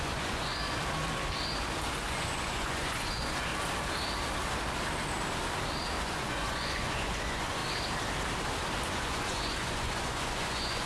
Unnamed Road, Schwetzingen, Deutschland - Schlossgarten Schwetzingen
Schritte im Kies, Rauschen des Windes in den Blättern der Bäume, Vogelgezwitscher. Morgenstimmung.